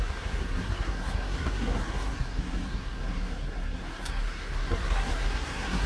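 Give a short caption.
Car cabin noise while driving slowly: a steady low engine and road rumble heard from inside the car, with a few faint ticks.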